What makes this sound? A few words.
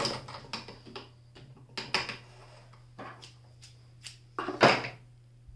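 sewing machine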